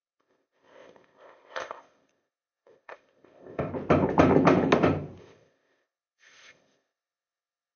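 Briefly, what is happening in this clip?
Plastic housing parts of a Zanussi washing machine being taken apart by hand: clunks, rattles and scraping in separate bursts with silent gaps between them.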